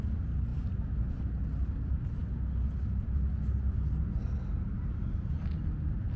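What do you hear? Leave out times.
Steady low rumble of wind buffeting the microphone outdoors.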